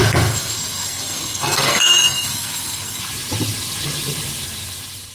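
Metal spoon stirring chicken and yogurt in an enamelled pot over a low sizzle, with two sharp clanks of the spoon against the pot: one just after the start and a louder, ringing one about one and a half seconds in. The sound fades out near the end.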